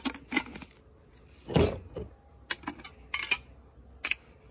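Glass spice jars, a metal spoon and a stainless steel tray clinking and tapping as spices are handled: scattered light clicks, with one heavier knock about one and a half seconds in.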